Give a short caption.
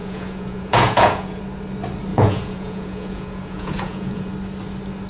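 Scattered clinks and knocks as banana slices, pineapple chunks and yogurt are dropped and spooned into a plastic blender jar, over a steady low hum.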